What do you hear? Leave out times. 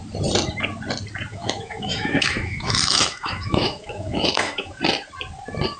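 Someone biting and chewing crunchy lai, a puffed-rice sweet: irregular, crisp crunches.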